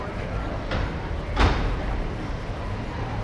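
Busy street background noise broken, a little over a second in, by a sudden short loud burst: a bush-disguise jump scare going off at a passer-by.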